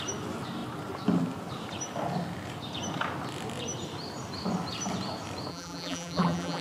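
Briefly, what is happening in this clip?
Outdoor ambience with a steady background hum and birds calling.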